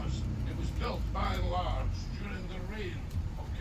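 A man's voice in snatches of speech over the steady low rumble of a moving double-decker tour bus.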